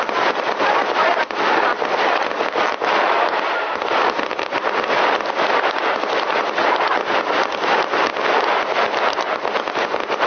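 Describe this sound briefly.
Fireworks display: aerial shells bursting in a continuous barrage, a dense unbroken mass of crackling and popping.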